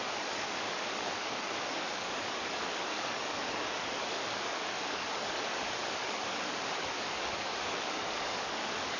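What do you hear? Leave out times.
Waterfall pouring into a rock pool: a steady, unbroken rush of falling water.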